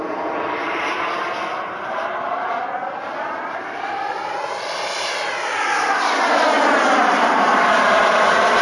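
Radio-controlled Eurofighter model jet flying past overhead, its jet engine making a continuous rushing whoosh whose tone sweeps up to a peak about halfway through and back down as it passes, growing louder near the end.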